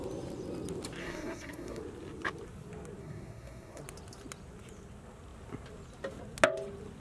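Light handling clicks as eggs are set on a pot of biryani, then one sharp metal clink about six and a half seconds in, likely the steel bowl knocking against the pot, which rings briefly. Outdoor background noise with birds runs underneath.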